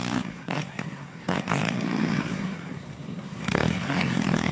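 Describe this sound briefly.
Kubota L3608 tractor's diesel engine with a loud aftermarket exhaust, revved up and down over and over as it pushes soil.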